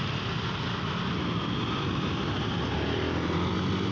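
Steady road traffic: the engines and tyres of passing cars and motorcycles, with a motorcycle engine coming close past near the end.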